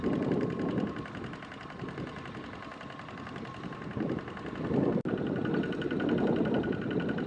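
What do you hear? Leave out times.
Kubota ZT140 single-cylinder diesel engine of a two-wheel walking tractor running steadily under load as its cage wheels churn through flooded paddy mud.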